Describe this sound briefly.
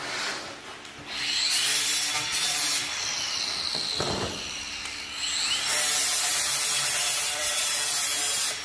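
Angle grinder with a flap sanding disc running against the cut edges of stainless steel welded wire mesh, grinding off the sharp ends. The whine and grinding hiss swell and dip as the disc is pressed on and eased off.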